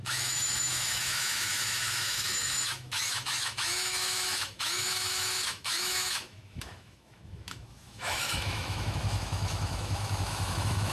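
DeWalt DCF911 cordless brushless impact wrench spun up with no load. It runs for about two and a half seconds, then gives four short bursts under quick trigger pulls, then runs steadily again from about eight seconds in.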